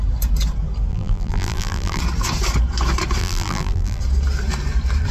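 Paper takeout bag rustling and crinkling as it is handled, loudest in the middle of the stretch, over a steady low rumble.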